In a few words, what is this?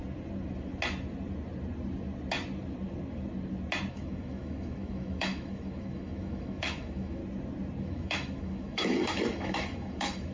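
metronome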